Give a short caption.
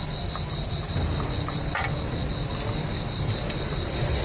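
Night insects chirring steadily in one high, continuous tone.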